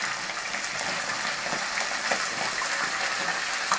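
Fish frying in hot oil: a steady sizzling hiss with small scattered crackles.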